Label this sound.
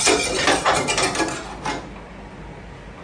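metalworking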